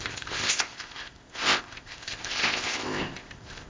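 Plastic anti-static bag crinkling and rustling as a motherboard is slid out of it, in irregular bursts, the loudest about one and a half and two and a half seconds in.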